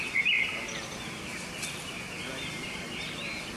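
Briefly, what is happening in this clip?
Short, high-pitched chirping animal calls over a steady forest background.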